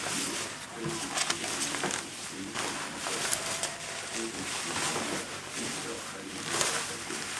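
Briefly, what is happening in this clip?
A jacket's fabric rustling and swishing in irregular bouts as it is pulled on and adjusted, with faint voices in the background.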